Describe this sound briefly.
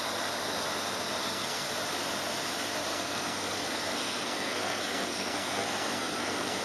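Steady, unchanging rushing noise of running aquarium equipment such as water pumps and aeration.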